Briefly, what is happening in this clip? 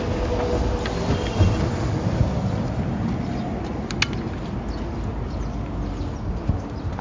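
Road traffic.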